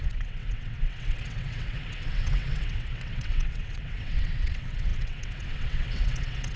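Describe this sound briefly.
Skis hissing through snow on a downhill run, the hiss swelling and fading again and again, over a steady low wind rumble on the camera microphone.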